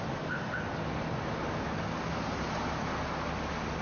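Steady street traffic noise: a continuous rush of passing cars, with two short high chirps about half a second in.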